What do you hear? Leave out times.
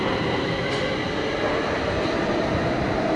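Stockholm metro train pulling out of the station.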